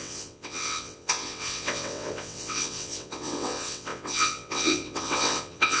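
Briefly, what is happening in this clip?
Toasted rice being scraped and tapped out of a frying pan into a pot: rapid, uneven scrapes and knocks of a utensil on the pan.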